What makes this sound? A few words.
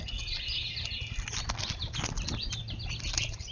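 birds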